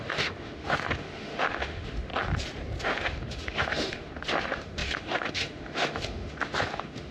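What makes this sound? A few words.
footsteps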